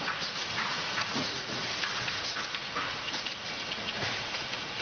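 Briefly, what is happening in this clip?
Factory floor noise: a steady hiss of a hose-fed compressed-air hand tool over a clatter of machinery, with many sharp clicks throughout.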